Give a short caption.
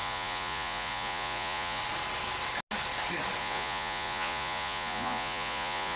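Film projector running with a steady mechanical whir and rattle.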